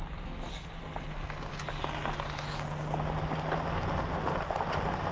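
A vehicle driving on a gravel road, heard from inside the cab: a steady engine hum under the crunch and scattered clicks of gravel under the tyres, a little louder from about halfway.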